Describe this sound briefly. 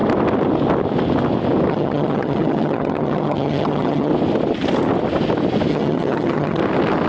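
Wind rushing over the microphone of a camera on a moving bicycle, a steady noise with scattered light clicks.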